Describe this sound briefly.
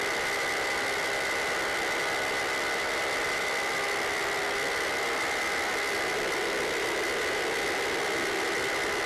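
Paramotor engine and propeller running steadily in flight: a loud, even drone with a steady high whine over it.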